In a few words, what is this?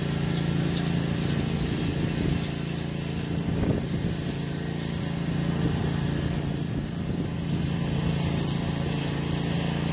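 mower engine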